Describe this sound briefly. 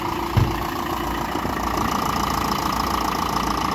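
2018 LDV V80 van's 2.5-litre four-cylinder turbo-diesel engine idling steadily.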